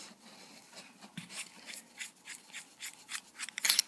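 Handling noise from plastic fountain pens being picked up and moved over a cloth-covered table: a run of small clicks and rubs that grow busier, with the loudest near the end.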